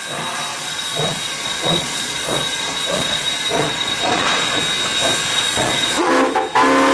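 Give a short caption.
Ex-South Australian Railways RX-class steam locomotive No. 207 hissing loudly as it blows steam from its cylinder drain cocks.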